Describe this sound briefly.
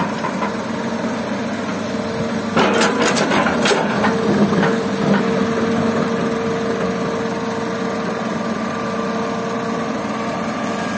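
Hydraulic excavator's diesel engine running steadily with a whine, while the steel bucket digs and scrapes into packed earth and stones, giving scattered clatters of rock and soil.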